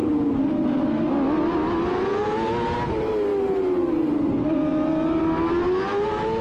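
TQ midget race car's engine heard from onboard, its high-pitched note rising and falling in a slow cycle about every three and a half seconds as the driver accelerates and lifts around a tight indoor oval.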